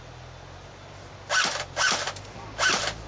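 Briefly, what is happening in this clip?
Airsoft rifle firing single shots with sharp cracks.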